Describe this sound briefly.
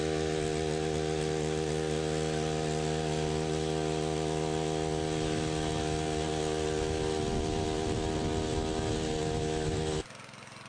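Walk-behind tiller's small petrol engine running steadily under load while its rotary tines churn the soil.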